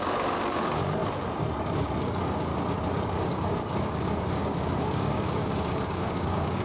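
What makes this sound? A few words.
tractor engine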